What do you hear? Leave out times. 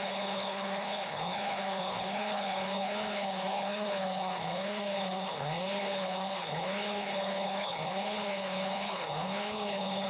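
Two-stroke chainsaw ripping a log lengthwise into planks at high revs.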